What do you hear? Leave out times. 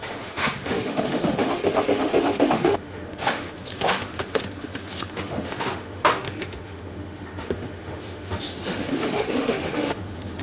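Wooden pestle working a soft, wet paste of monkfish liver and miso in a ceramic suribachi.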